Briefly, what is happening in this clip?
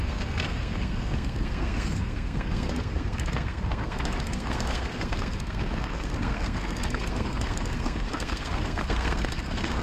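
Mountain bike descending fast over loose, rocky trail: tyres rolling over gravel and stones, with the bike rattling and wind buffeting the microphone.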